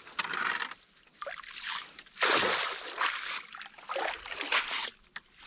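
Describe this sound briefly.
Water splashing and sloshing in repeated surges as a cast net is dragged and swished through the shallow water beside a small boat, washing mud out of the mesh.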